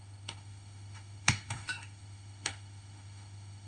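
A few faint, sharp clicks and taps, about four in all and loudest near the middle, over a low steady hum.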